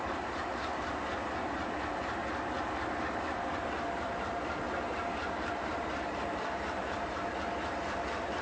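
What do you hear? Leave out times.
WDM-3D diesel locomotive (ALCo 251 engine) and its freight train running forward: a steady running drone with a few steady hum tones, broken by short clusters of wheel clicks over rail joints.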